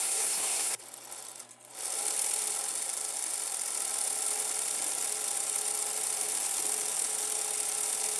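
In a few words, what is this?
sewing machine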